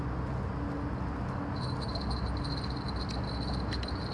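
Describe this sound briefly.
Steady low hum of distant highway traffic, with insects chirping in a rapid, high-pitched pulsing trill.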